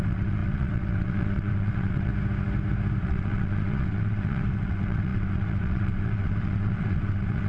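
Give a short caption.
Front-loading washing machine drum spinning fast on its spin cycle, heard from inside the drum: a steady, loud drone with a constant low hum that does not change.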